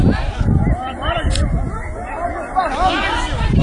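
Several voices chattering at once, bystanders talking at the edge of the pitch, with louder low surges at the start and again near the end.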